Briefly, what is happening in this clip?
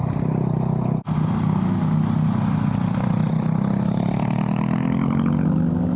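Motorcycle engine running under way, heard on board, its pitch easing up and down with the throttle through a bend.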